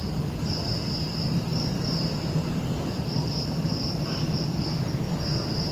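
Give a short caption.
Crickets chirring at night.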